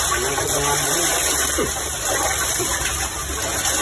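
A steady low motor hum.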